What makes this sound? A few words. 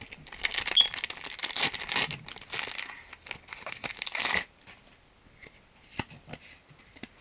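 booster pack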